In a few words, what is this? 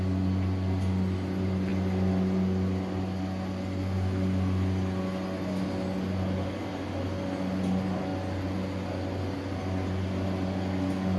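CNC machine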